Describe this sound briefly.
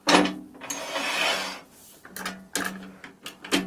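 A gouge cutting ash wood spinning on a wood lathe: a steady rasping shear cut over the lathe motor's hum.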